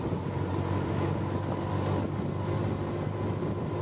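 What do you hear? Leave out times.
Auto rickshaw's engine running loud and steady while under way, heard from the passenger seat with road noise.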